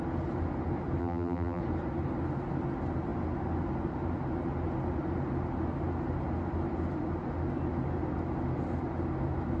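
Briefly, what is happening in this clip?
Steady low drone of cabin noise inside a Boeing 737-800 airliner, from its engines and the airflow past the fuselage, heard from a window seat near the front.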